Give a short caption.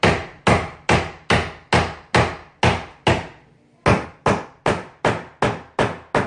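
A hammer striking a wooden framing stud over and over to knock it sideways into a tight joint.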